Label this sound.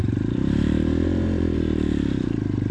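dirt bike engine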